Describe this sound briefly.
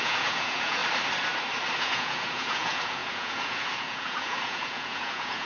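Fully loaded freight train's flatcars rolling away on the rails, the clatter slowly fading as the train recedes.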